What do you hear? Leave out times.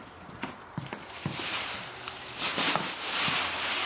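Rustling of woven plastic feed sacks and knocks of plastic buckets being handled, with footsteps on a hard floor, while sheep feed is measured out.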